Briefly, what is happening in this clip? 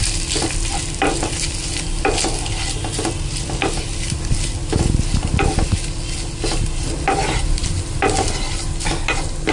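A wooden spatula stirring shredded chicken in a non-stick frying pan over a steady sizzle of hot oil, with irregular light knocks and scrapes of the spatula against the pan.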